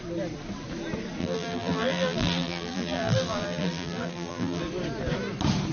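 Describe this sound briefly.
Volleyball being struck by players' hands and arms during a rally: six sharp slaps at uneven gaps.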